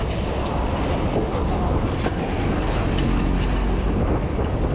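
Steady rumble of a city bus driving just ahead, mixed with wind and road noise from a bicycle riding close behind it.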